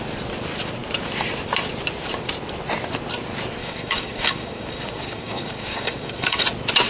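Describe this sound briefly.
Wooden frame parts of a homemade bucksaw clicking and knocking together as gloved hands set it up and work its tension cord.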